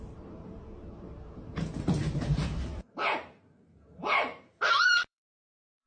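A puppy yapping: two short barks about a second apart, then a higher-pitched yip.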